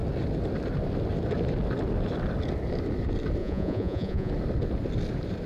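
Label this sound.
wind noise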